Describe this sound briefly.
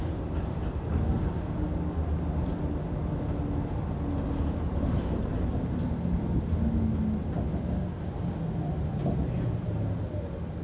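City bus running, heard from inside the cabin: a steady engine and road drone whose pitch rises and falls as the bus speeds up and slows, with occasional brief rattles.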